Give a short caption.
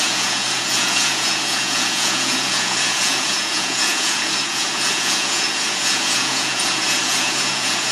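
Coffee-Tech FZ-94 drum roaster running mid-roast: a steady hiss and rustle of the turning drum and tumbling coffee beans over a low motor and fan hum, with no cracks.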